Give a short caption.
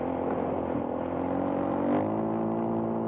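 Quad (ATV) engine running under way, its revs climbing and dropping several times as the throttle is opened and eased off.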